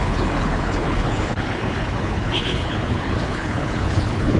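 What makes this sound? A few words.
traffic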